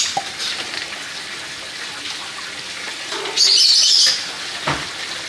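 Noodle broth boiling in a wok, bubbling with small crackles. About three and a half seconds in, a louder hissing sputter lasts about half a second while red chili sauce is poured in, followed by a single knock.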